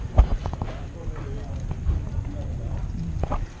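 A pushed stroller rolling over street paving, heard through a camera riding on it: low rumbling with light clicks, and a sharp knock about half a second in.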